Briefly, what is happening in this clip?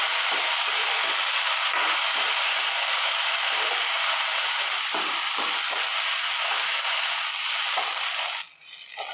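Onion, tomato and dry chillies sizzling in hot oil in a nonstick pan, stirred with a spatula in repeated scraping strokes.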